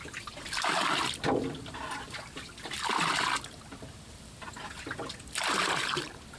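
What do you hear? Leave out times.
Water being bailed out of a wooden boat with a plastic bowl.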